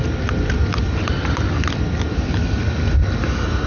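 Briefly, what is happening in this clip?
Raccoon crunching dry kibble.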